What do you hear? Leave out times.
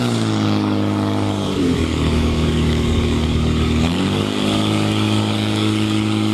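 Portable fire pump's engine running hard under load while pumping water in a firefighting attack.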